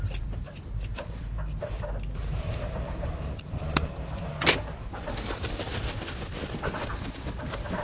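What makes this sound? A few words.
scissors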